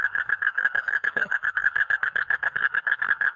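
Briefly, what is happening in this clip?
A toad calling at close range.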